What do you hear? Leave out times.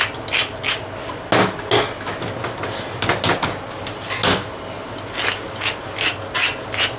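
Wooden pepper mill grinding in irregular crackly bursts, broken by a few sharp knocks of metal on metal.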